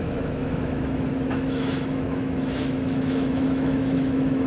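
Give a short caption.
Caterpillar tracked excavator working, its diesel engine and hydraulics running with a steady hum as the bucket digs soil. Frequent short clanks and knocks from the bucket and tracks.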